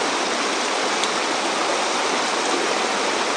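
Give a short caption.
Rocky mountain stream rushing over boulders: a steady wash of running water.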